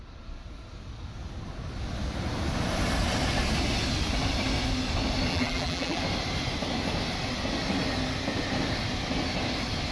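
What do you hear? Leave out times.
JR Freight container train passing close by, the rumble and clatter of its wagons' wheels on the rails.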